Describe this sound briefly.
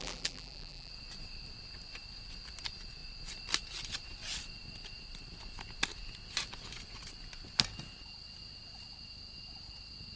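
A machete striking and shaving a bamboo pole.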